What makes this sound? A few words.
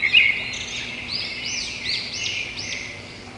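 frying oil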